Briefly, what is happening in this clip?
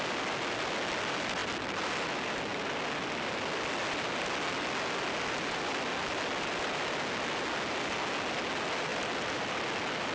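Motorized hang-glider trike in flight: its engine and propeller run steadily under a loud, even rush of wind.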